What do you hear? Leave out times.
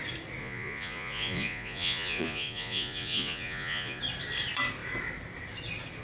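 Scattered clinks and taps of stainless steel plates and bowls.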